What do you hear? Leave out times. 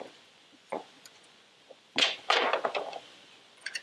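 Scattered light clicks and clinks of metal hardware handled by hand, as the switch system's relay box bracket is set onto its mounting bolts and a nut is started on a stud.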